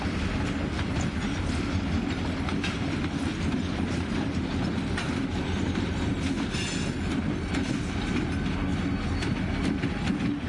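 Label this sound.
locomotive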